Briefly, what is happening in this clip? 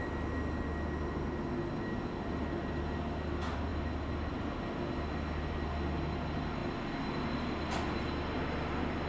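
Loud steady machinery drone: a low hum that dips briefly a few times.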